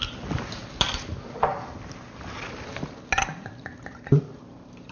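A green glass soju bottle's screw cap is twisted open, then soju is poured into a small glass. A few short clinks and knocks of glass and tableware sound on the table.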